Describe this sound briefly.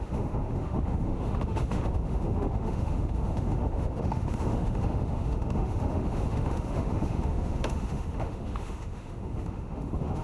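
Wind buffeting the camera microphone and the tyres rumbling over a dirt trail as a Giant Reign enduro mountain bike descends at speed, with scattered sharp clicks and knocks from the bike rattling over roots and rocks.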